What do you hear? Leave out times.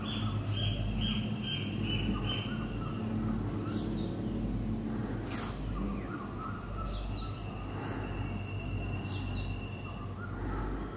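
Background birdsong from several small birds.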